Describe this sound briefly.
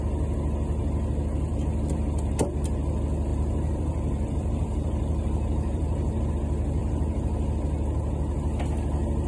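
Fishing boat's engine running steadily with a low hum, with a few scattered clicks and knocks on board.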